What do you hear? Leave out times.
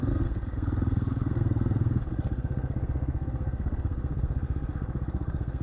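Dirt bike engine running, its revs rising and falling.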